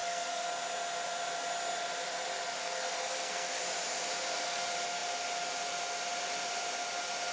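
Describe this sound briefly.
An 1875-watt handheld hair dryer running steadily, with a constant whine over the rush of air.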